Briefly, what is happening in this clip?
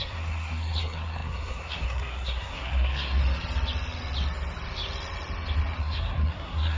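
Outdoor background: a steady low rumble that swells and dips.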